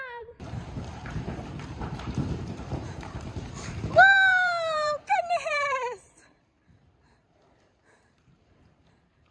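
Horse whinnying: a quavering call falling in pitch at the start, then two more falling calls about four and five and a half seconds in. A stretch of rough noise fills the gap between the calls.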